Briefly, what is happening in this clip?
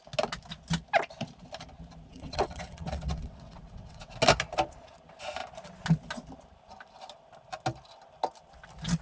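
Plastic case of an Amstrad CPC464 home computer being handled and opened: irregular clicks, knocks and rattles of plastic and loose parts, with one sharper knock late on.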